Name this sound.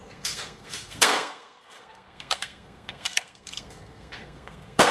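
rifle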